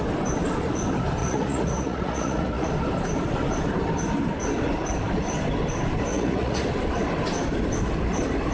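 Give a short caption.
Indian Railways express train running through a tunnel, heard from an open coach doorway: a loud, steady rumble of wheels on rail, closed in by the tunnel walls.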